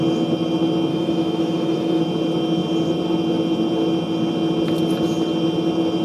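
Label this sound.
electric motor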